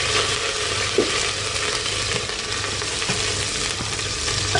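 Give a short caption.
Sliced red onion sizzling as it fries in hot sunflower oil in a stainless steel pot, stirred with a wooden spoon. The sizzle is a steady hiss throughout.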